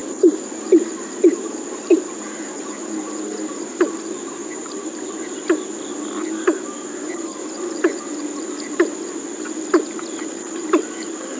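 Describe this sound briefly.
Male watercock calling.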